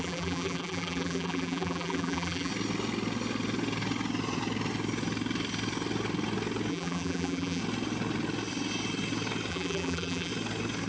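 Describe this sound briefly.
Helicopter running on the ground, its rotor and turbine engine turning at a steady idle: a constant low hum and rushing beat with a thin high turbine whine above, unchanging throughout.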